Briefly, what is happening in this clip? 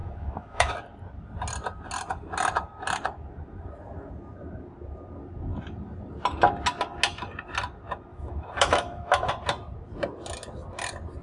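Hand ratchet wrench clicking in bursts as it tightens the mounting bolts of a tensioner bracket on a steel conveyor frame, with short pauses between groups of strokes.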